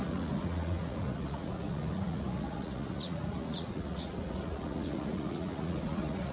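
Airbus A320-214's CFM56 jet engines running at low taxi power, a steady low hum with a few constant low tones, growing louder near the end as the airliner turns toward the listener. A bird chirps three or four times around the middle.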